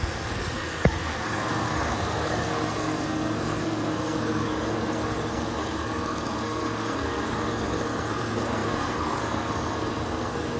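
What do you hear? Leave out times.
2008 Chevrolet Avalanche's 5.3-litre V8 idling steadily.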